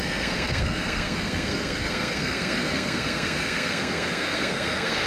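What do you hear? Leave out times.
Steady roaring hiss of an MSR Pocket Rocket 2 canister stove burning under a titanium pot of water heating toward a boil.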